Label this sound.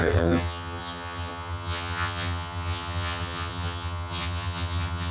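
garden hose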